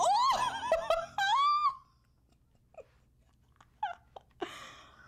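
A woman squealing and giggling in high-pitched excitement for about two seconds, then a few short little sounds and a breath.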